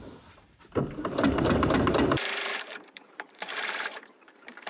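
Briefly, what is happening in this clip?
Electric sewing machine stitching a seam in short runs that start and stop.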